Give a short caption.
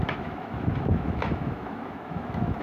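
Kitchen knife cutting and prying open a stiff clear plastic blister pack: irregular crackling, scraping and snapping of the plastic, with handling knocks throughout.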